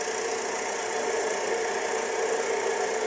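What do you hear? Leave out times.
Wood lathe running while a skew chisel hogs material off a small face-grain wooden plug spinning on a glue block.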